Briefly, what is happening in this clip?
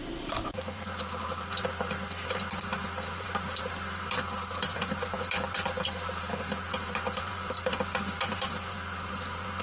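Wooden spoon stirring a runny chocolate mixture in a stainless steel saucepan.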